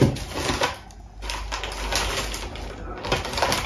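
Tissue paper and clear plastic wrapping rustling and crinkling as a gift is lifted out of its box, in two stretches with a short pause about a second in.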